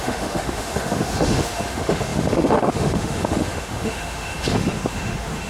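Freight train moving past led by BNSF diesel locomotive 1050: a steady engine and wheel rumble with irregular metallic clanks and knocks, and a faint steady whine.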